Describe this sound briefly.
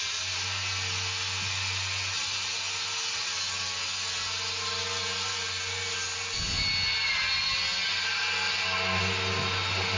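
DeWalt FlexVolt 60V cordless circular saw cutting across pine subfloor boards.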